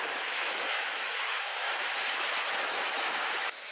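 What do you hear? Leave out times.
Airbus A380 jet engines running loud on the runway after landing.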